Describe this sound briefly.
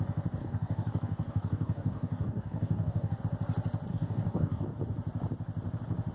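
Small engine of an open side-by-side utility vehicle running steadily under way, with a fast, even pulsing throb.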